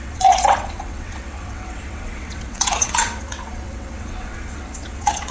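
Mango panha poured from a steel bowl into a glass of ice cubes, in three short pours with a splash each time, the first the loudest.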